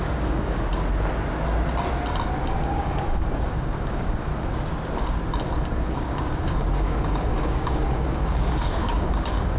Lithuania, Utena, in a yard
a yard between two buildings. passengers, street ambience, some sound installation above